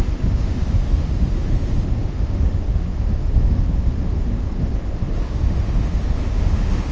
Lagoinha do Leste, Florianópolis, Santa Catarina, Brazil - Lagoinha do Leste beach sound
The sound of the Lagoinha do Leste beach before the rain drops.
recorded with a ZOOM H1